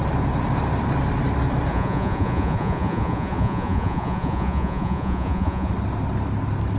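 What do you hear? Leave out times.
Engine of a heavy towing vehicle running steadily as it hauls a trailer carrying a catamaran, growing slowly quieter as the rig moves off.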